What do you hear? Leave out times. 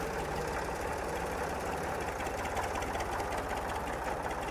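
Tractor engine running steadily.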